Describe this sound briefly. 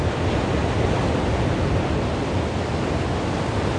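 Surf breaking and washing on a shingle shore, a steady roar of waves with wind on the microphone.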